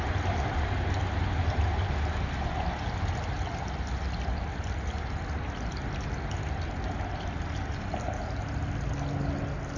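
Water trickling and pouring steadily.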